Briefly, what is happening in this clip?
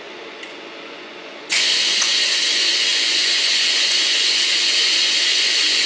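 TIG welding arc making a spot weld on overlapping sheet-metal plates, the torch cup pressed on the metal at about 80 amps.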